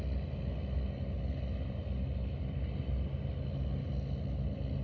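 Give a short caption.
Diesel engines of squid-fishing boats running under way, a steady low drone with a constant hum.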